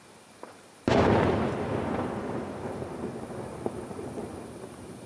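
An aerial firework shell bursting with a single loud boom about a second in, followed by a rumbling echo that fades away over the next few seconds. A faint pop comes just before the boom.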